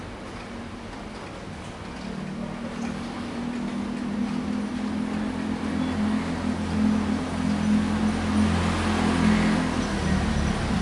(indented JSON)
{
  "title": "大仁街, Tamsui District - Before and after the power is restored",
  "date": "2016-08-10 20:48:00",
  "description": "Before and after the power is restored, Traffic Sound, Cheers sound\nZoom H2n MS+XY +Spatial audio",
  "latitude": "25.18",
  "longitude": "121.44",
  "altitude": "45",
  "timezone": "Asia/Taipei"
}